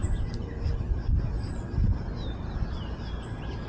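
Birds chirping: a thin, high call that rises and falls, repeated about every second and a half, with a few lower whistled notes. Under it runs a low rumble, with two dull thumps about one and a half seconds in that are the loudest sounds.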